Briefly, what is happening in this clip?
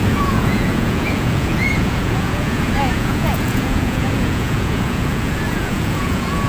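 Steady rushing noise of ocean surf at the beach, with indistinct voices talking in the background.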